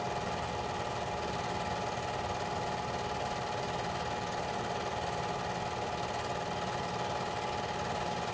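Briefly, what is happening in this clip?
Film projector running: a steady, fast mechanical whirr from its motor and film-advance mechanism, unchanging throughout.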